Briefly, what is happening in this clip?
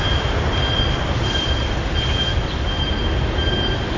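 Outdoor background noise.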